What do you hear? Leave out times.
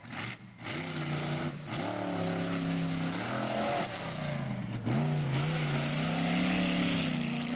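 Monster truck engine revving in several loud bursts, the pitch climbing and dropping with each throttle push, over a steady rushing noise.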